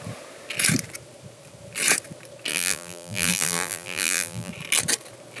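A fire-starter struck over and over to throw sparks onto tinder: about nine short scrapes, a little more than one a second. The tinder is not catching.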